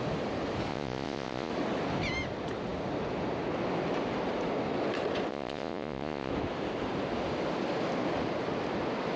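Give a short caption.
Ocean surf breaking steadily on a beach, with wind on the microphone.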